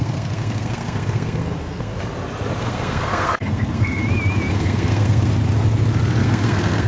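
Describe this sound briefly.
Motorcycle engines running as bikes ride past on a street.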